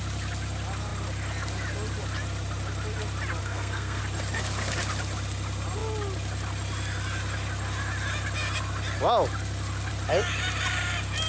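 A flock of free-ranging chickens and gamefowl, with a few scattered short calls over a steady low hum.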